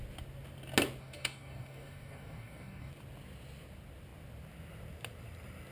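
Light handling clicks from a coolant hose being fitted at the water pump: a sharp click about a second in, a lighter one just after, and another near the end, over a low steady hum.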